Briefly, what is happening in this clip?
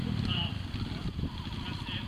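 Trials motorcycle engine running at a low idle, blipped up in short throttle rises several times and dropping back each time, over the chatter of a crowd.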